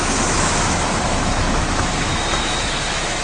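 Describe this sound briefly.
Güldner Multitrac 517 tool carrier's diesel engine running at a distance as it drives along, faint under a steady rushing noise.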